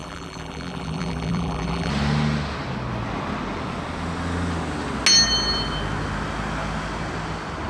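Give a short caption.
Car engines in street traffic running and passing.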